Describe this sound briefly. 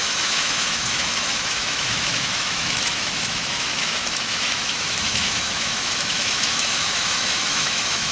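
Steady rain falling.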